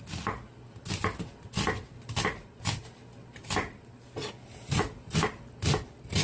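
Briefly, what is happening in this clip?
Cleaver chopping onion on a wooden chopping board.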